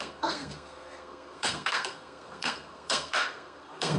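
Air hockey puck clacking off the plastic mallets and the table's side rails in a fast rally: about a dozen sharp knocks at an uneven pace, several in quick pairs.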